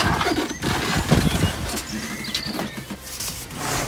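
VW Transporter front seat being turned by hand on its swivel base: a series of irregular knocks, clicks and rubbing as the seat is wiggled and rotated, strongest near the start and about one and a half seconds in.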